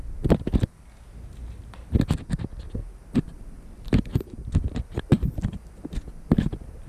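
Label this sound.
car engine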